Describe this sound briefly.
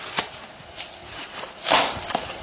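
Sharp cracks and taps as a scored pre-insulated foam duct panel is bent by hand and the foam splits along the cutter lines.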